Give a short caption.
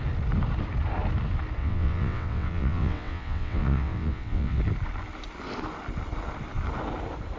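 Wind buffeting the microphone on a mountain bike going fast downhill, with a constant low rush and the tyres and frame rattling over a rocky trail in short knocks.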